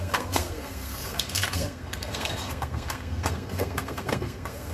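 Utility knife cutting LCD polarizer film on a foam pad: irregular scratchy clicks and short scraping strokes.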